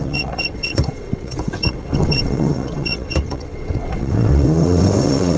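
Car's parking-sensor warning beeping inside the cabin: one long tone at first, then short high beeps about four a second, breaking off and coming back in two shorter runs of beeps, the sign of an obstacle close to the car. Low engine and road rumble runs underneath.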